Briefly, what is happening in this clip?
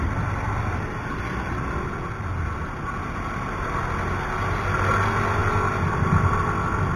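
Yamaha Mio i 125 scooter's small single-cylinder engine running with road and wind noise while riding through traffic, mixed with the noise of the surrounding traffic.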